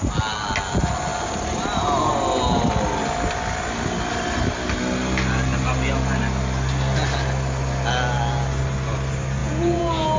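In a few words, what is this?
outboard motor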